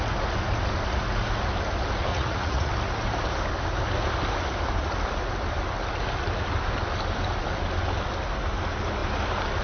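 Glacier-fed river rushing steadily, a continuous even wash of flowing water.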